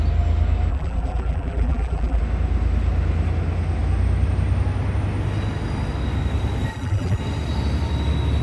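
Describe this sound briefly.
V/Line N-class diesel-electric locomotive pulling away with a passenger train.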